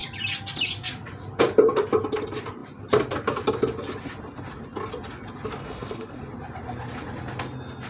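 Pigeon wings flapping in two short flurries, about one and a half and three seconds in, each fading within a second.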